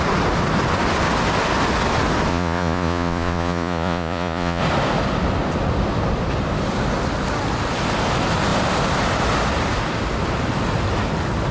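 Small sea waves breaking and washing up a sandy shore, the surf swelling every few seconds, with wind rumbling on the microphone.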